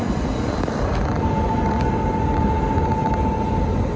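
Steady low rumble of distant trains and city traffic around a large rail station, with a steady high tone joining about one and a half seconds in.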